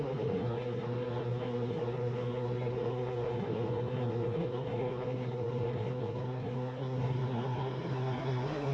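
Bigfoot monster truck's engine held at high, steady revs during a tyre-smoking burnout at the drag strip start line, its pitch shifting near the end.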